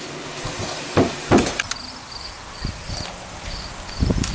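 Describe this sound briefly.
A couple of sharp knocks.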